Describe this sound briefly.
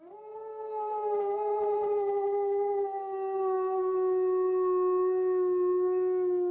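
A German Shepherd dog howls one long, unbroken howl.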